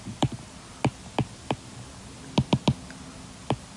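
A stylus tapping on a tablet's glass screen while handwriting, about eight sharp, irregularly spaced ticks.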